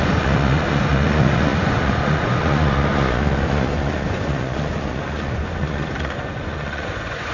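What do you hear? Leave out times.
Motorcycle riding along a highway.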